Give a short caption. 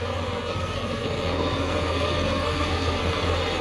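Truck engine idling steadily, with a few sharp knocks and clanks over it.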